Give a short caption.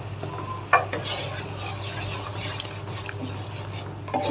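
Spatula stirring starch-thickened sauce in a nonstick wok.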